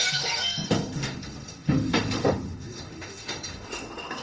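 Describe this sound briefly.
Metal tools and parts clanking during truck wheel-hub work.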